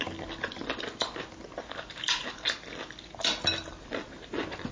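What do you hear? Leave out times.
Close-up eating sounds of a person crunching and chewing a sauce-dipped cucumber spear. Wet mouth smacks and sharp clicks are scattered throughout.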